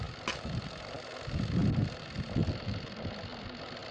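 A truck's engine running while it drives, heard from its open back, with a steady rough noise and low rumbling. There are two sharp clicks within the first half-second.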